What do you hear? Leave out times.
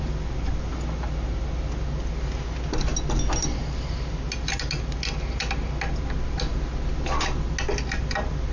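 Irregular small metal clicks and clinks of steel nuts, washers and bolts being handled and threaded by hand while a mounting bracket is fitted to an LED light bar.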